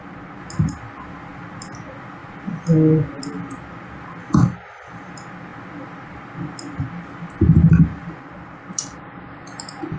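Computer mouse clicks: faint, scattered short clicks at an uneven pace, with a sharper, louder knock about halfway through and a low thud near the end.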